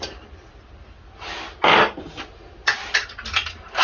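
Drill bit being changed in a cordless drill's keyless chuck: a loud metallic clatter about two seconds in, then a run of small clicks and a short rasp near the end as the chuck is twisted by hand.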